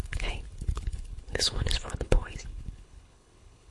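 Whispering close into a microphone, breathy, with soft clicks between the whispers; it trails off about three seconds in.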